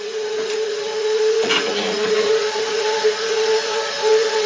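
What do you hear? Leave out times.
An electric power tool working wood. Its motor runs with a steady whine while the rough grinding noise swells and eases as it bites.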